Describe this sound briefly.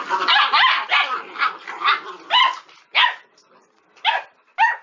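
Magyar Vizsla puppies playing.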